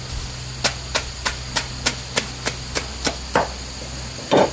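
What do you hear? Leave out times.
A run of sharp ticks and clicks, with heavier knocks in small clusters.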